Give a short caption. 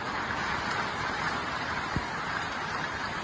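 Hailstones pelting down with rain, a dense steady hiss of stones striking the ground and surfaces.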